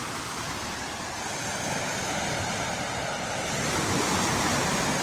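Small waves breaking on a sandy beach: a steady wash of surf.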